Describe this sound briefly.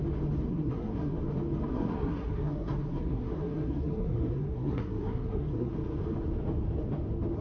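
1944 SW6-class tram running along its track, heard from the driver's cab: a steady low rumble and hum from the running gear, with occasional clicks as the wheels pass over the rails.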